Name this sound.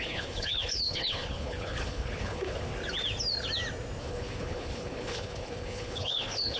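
bird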